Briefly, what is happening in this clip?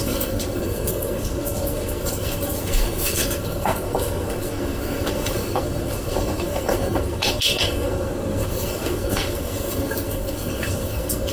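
Wooden spoon stirring chunky chili in a pot.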